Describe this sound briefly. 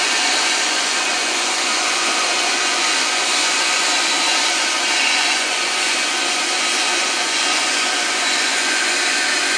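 Shop vac running with a steady whine as its nozzle sucks debris off a boiler's stainless steel mesh burner.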